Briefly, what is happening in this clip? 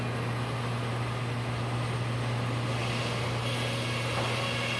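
Helle circular sawmill running: a steady, loud low machine hum with a hiss that swells and fades several times.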